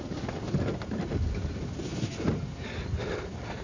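Wind buffeting a camcorder microphone as an irregular low rumble, with soft handling knocks as the camera is swung around.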